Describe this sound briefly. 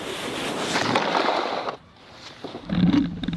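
A plastic sled sliding down a packed snow track.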